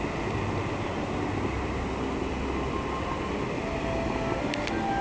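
Steady rushing and low rumble of the Bellagio fountain's water jets spraying, with two short clicks near the end.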